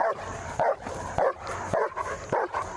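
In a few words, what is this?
dog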